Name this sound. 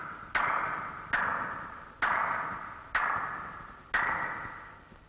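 hand clap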